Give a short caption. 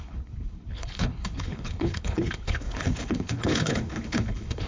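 Irregular knocks, rattles and splashes of a fish being handled and landed at a small fishing boat, with a low rumble of wind on the microphone.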